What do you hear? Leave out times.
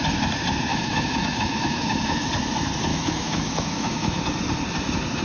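Oil-fired live-steam ten-wheeler (4-6-0) locomotive working past with its freight cars.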